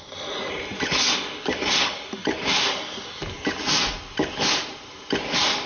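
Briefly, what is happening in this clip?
Steam iron being pushed and pressed over a knit T-shirt hem on an ironing board.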